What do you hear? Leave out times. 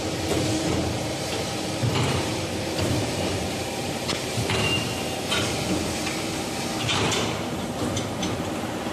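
Automatic band saw blade sharpening machine running.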